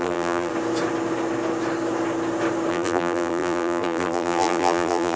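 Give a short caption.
Hand filing and scraping at a workbench, with scattered light taps and knocks of tools over a steady background hum.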